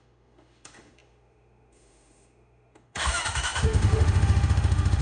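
Honda Foreman 520 ATV's single-cylinder engine starting about three seconds in and running with a fast, even pulse, fired up right after fresh oil has been put in.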